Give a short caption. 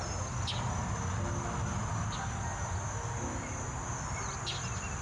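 Insects trilling steadily at one high pitch, with a few short high chirps and a faint low rumble underneath.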